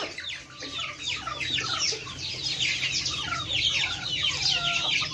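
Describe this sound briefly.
Many chickens clucking and calling from the pens, a dense run of short falling calls.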